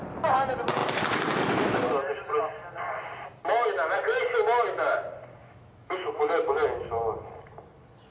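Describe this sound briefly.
Urban gunfire: volleys of automatic fire and single shots, with men's voices shouting between them.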